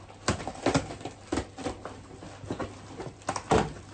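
Cardboard box flaps and plastic packaging being handled during unboxing: a run of short rustles and crinkles, with one sharp, louder crackle near the end.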